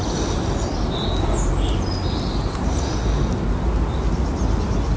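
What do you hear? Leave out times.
Small birds chirping in short repeated calls, over a steady low rumble.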